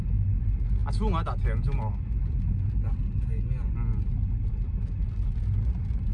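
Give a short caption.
Steady low rumble of a car's engine and tyres heard from inside the cabin while driving on a wet street.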